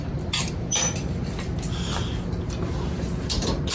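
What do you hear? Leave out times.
Clothes hangers clicking and clinking against metal display rails as garments are taken down and hung up, a dozen or so separate sharp clicks, with a steady low hum underneath.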